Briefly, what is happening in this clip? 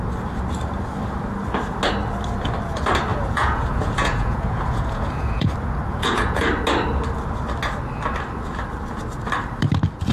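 Scattered metallic clicks and knocks of a hand tool working the screws and fender washers on an AC condenser's top grille.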